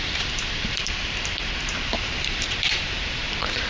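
A few scattered computer keyboard key presses and clicks, sparse and faint, spread across the few seconds.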